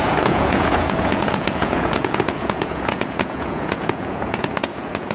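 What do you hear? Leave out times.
Fireworks display: many sharp cracks and bangs in quick irregular succession from shells and rockets firing and bursting.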